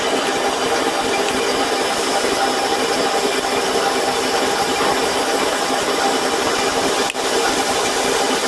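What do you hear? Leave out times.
Steady machine hum with hiss from the microwave ablation equipment running while it heats a block of tissue.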